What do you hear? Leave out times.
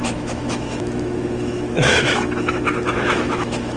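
Pit bull–Rottweiler mix dog panting over a steady low hum.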